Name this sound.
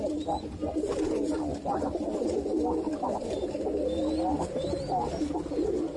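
pigeon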